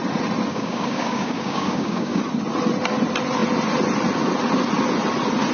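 Motorcycle engine running at a steady speed while riding along a dirt track.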